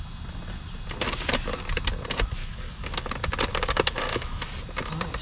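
Irregular small clicks and taps of hands handling a compact power inverter and its mounting screw against a truck's plastic rear-seat console. They are busiest from about a second in until about four and a half seconds in, over a low steady background rumble.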